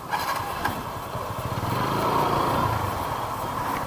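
TVS Apache RTR 200 4V's single-cylinder motorcycle engine running at low speed in slow traffic. The engine note swells about two seconds in and then drops in pitch. Two short knocks come in the first second.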